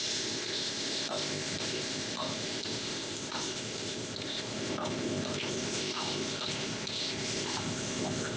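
Tofu, leeks and pork stir-frying in a wok: a steady sizzle, with the metal spatula knocking and scraping against the pan about once a second.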